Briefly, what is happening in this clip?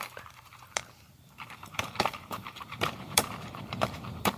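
Popcorn kernels popping inside a foil stovetop-popcorn pan held over a wood fire.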